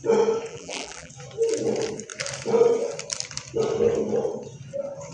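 Dog barking repeatedly in a shelter kennel, about one bark a second.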